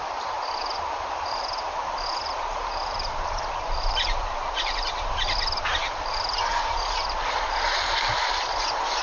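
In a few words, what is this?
insect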